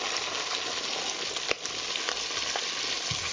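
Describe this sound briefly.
Chicken pieces frying in hot oil and butter in a cast-iron kazan.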